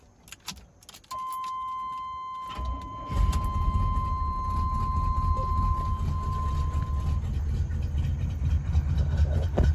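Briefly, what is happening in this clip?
A few clicks.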